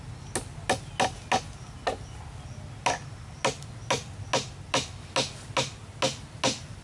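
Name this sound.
hatchet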